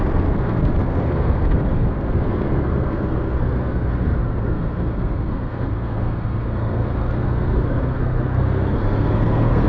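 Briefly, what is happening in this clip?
A 2010 Triumph Bonneville T100's parallel-twin engine running under steady wind rush on the camera microphone while riding in traffic.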